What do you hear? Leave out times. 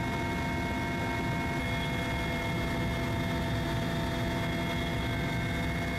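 Mil Mi-171 helicopter running steadily: a constant whine of several tones from its turbines and gearbox over the low rumble of the rotor.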